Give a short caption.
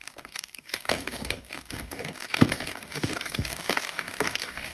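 Dried cornstarch chunks crunching and crumbling as a hand squeezes them. A dense run of small cracks.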